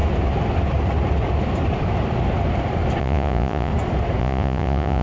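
Portable propane radiant heater running, its ceramic burner giving a steady, low rush of burning gas.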